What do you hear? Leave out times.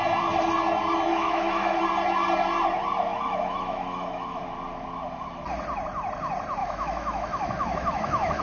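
Fire engine sirens on the move. A siren first fades with a falling pitch as one engine drives away.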